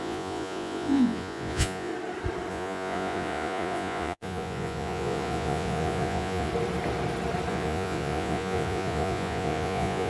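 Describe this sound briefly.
Steady whirring drone of a kitchen cooker-hood extractor fan running over a gas hob.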